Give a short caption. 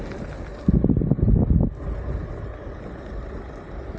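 Electric skateboard rolling along a road, with wind rumbling on the microphone.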